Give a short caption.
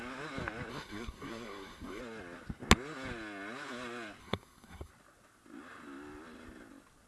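Off-road dirt bike engine revving up and down as it is ridden over a trail, with a few sharp knocks over rough ground.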